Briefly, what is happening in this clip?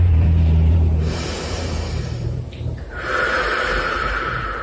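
A woman taking two long, audible breaths, in through the nose and out through pursed lips, as a rest between yoga exercises.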